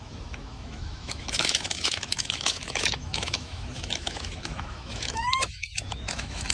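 Plastic food packet rustling and crinkling, with many quick irregular crackles and clicks. A short rising squeak comes about five seconds in.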